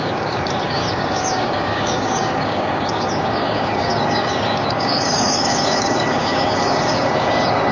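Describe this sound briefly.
Airbus A320-232's IAE V2500 turbofan engines at takeoff thrust during the takeoff roll: a distant, steady jet rumble with a thin whine, growing gradually louder as the aircraft approaches. Many short high chirps run above it.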